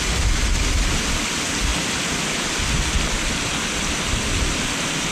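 Steady hiss of water, like rain or a rushing stream, even and unbroken, with a low fluttering rumble underneath.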